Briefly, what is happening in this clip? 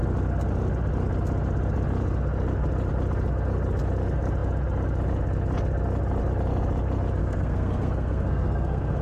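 Light aircraft's piston engine and propeller running at low power while it taxis, a steady drone heard from inside the cockpit.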